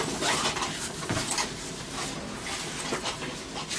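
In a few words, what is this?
handling noise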